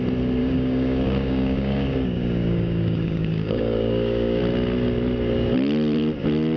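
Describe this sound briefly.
Small motor vehicle's engine running under changing throttle: its pitch holds steady for long stretches.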